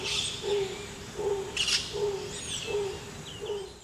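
Birds calling: one short low note repeated about every three-quarters of a second, with higher chirps and whistles over it, fading out at the end.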